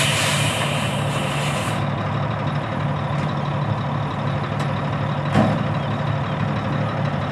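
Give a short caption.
Mack R-series truck's diesel engine running steadily while its seed tender loads soybean seed into the commodity cart.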